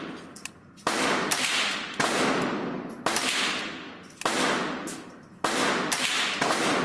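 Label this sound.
rifle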